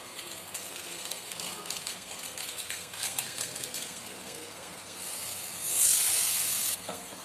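Masala frying in hot oil in a kadai, crackling lightly, then a louder sizzling hiss for about two seconds that cuts off suddenly.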